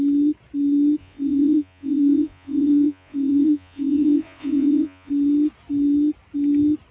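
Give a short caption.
Quail call used as a trap lure.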